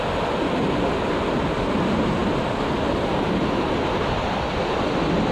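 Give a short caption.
Steady rushing of a tall mountain waterfall falling in steps onto rocks, mixed with the shallow stream below it running over stones. The level stays even throughout, with no breaks.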